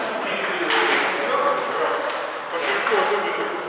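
People talking, with voices running on throughout.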